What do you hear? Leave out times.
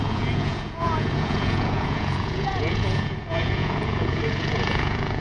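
Helicopters flying low at close range: steady turbine and rotor noise.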